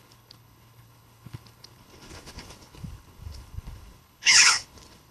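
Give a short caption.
Jackdaw calling.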